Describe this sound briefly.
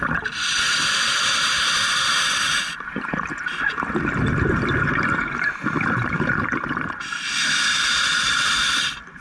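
Scuba diver breathing through a regulator underwater: hissing breaths alternating with the bubbling rumble of exhaled air, about five breath cycles in a slow, even rhythm.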